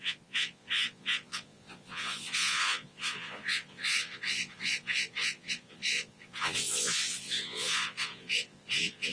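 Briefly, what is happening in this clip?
Watercolour brush stroking and dabbing on paper.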